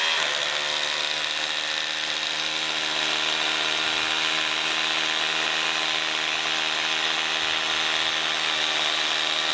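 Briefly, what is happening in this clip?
Makita XRH01 18V brushless SDS-Plus rotary hammer drilling a 3/8-inch hole into rock in drill-and-hammer mode.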